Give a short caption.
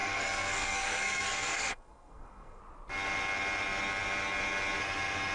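A steady electric buzzing hum made of many held tones.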